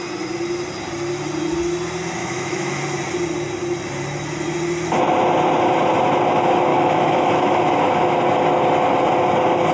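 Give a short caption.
City bus running on the road, heard from inside the cabin.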